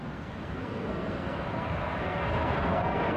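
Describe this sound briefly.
Boeing 787-9's twin turbofan engines at takeoff thrust as the airliner lifts off and climbs out.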